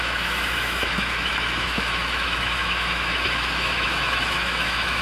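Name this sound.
model train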